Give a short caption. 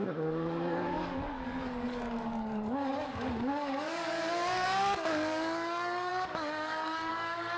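Rally car engine at full throttle, accelerating hard through the gears.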